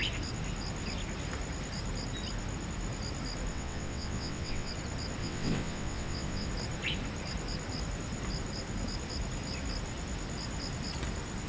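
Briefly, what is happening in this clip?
Insects chirping in a steady, high-pitched, fast-pulsing trill, with short high chirps now and then over a steady background hiss.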